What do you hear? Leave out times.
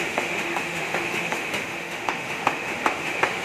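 Laminated sheet separator machine running: a steady mechanical hum and whir of motor and rollers.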